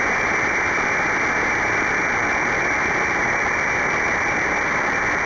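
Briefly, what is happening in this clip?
Spitfire's Rolls-Royce Merlin engine and airflow as a steady, loud rushing drone through an aerobatic loop, heard muffled over the cockpit intercom.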